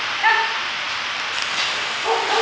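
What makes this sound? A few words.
dog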